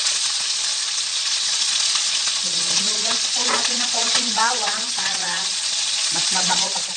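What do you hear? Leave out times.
Chicken pieces for adobo sizzling steadily as they fry in oil in a skillet, turned now and then with a wooden spatula. The chicken has already been boiled in its marinade and is now being browned.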